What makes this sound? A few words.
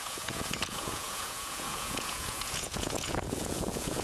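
sled dogs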